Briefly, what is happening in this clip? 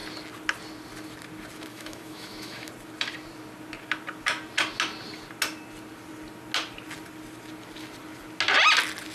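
Scattered clicks and clinks of a chainsaw combination wrench working the handle screws out of a Stihl 500i chainsaw.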